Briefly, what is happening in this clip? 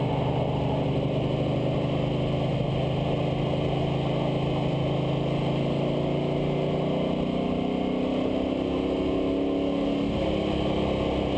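International Harvester Scout II's engine running hard at track speed, heard from the front of the truck.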